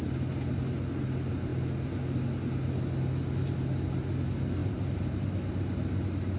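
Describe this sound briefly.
Scania K410 coach's DC13 inline-six diesel running at a steady highway cruise, heard inside the upper deck: a constant low drone over road noise.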